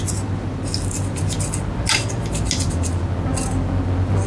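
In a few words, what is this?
heatsink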